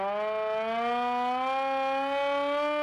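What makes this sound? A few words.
siren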